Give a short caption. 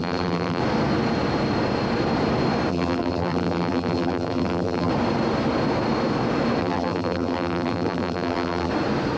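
Electric train sounds in a large station: a steady high whine with shifting motor tones as a train moves.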